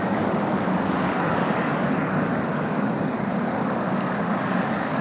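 Boeing 777-300ER's GE90 jet engines heard from beside the runway as the airliner touches down and rolls out, a steady even rush of noise with a faint low hum.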